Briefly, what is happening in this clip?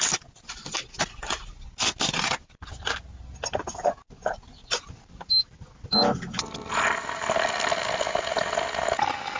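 Close-up handling sounds of small household items: a string of separate clicks, taps and knocks.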